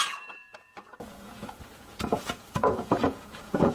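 A cordless circular saw finishing a cut through a 2x4 and winding down, followed by several sharp wooden knocks as lumber is handled and laid down, the loudest a little under three seconds in.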